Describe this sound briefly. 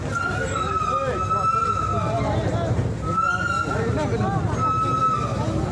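A vehicle horn honking.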